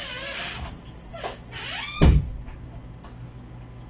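Squeaky door hinges creaking as an inner door is swung: a long squeal falling steeply in pitch, then a shorter squeal that dips and rises, followed by a thud just after two seconds in.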